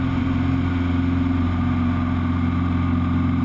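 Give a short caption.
Extra 200 aerobatic monoplane's four-cylinder Lycoming engine and propeller running steadily, heard from inside the cockpit.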